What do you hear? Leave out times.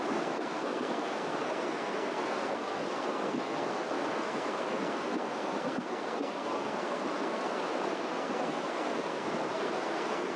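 Steady rushing of flowing water, like a mountain creek, an even, unbroken noise throughout.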